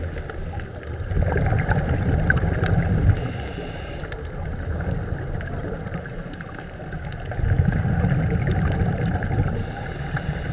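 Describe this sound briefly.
Scuba divers breathing through their regulators underwater.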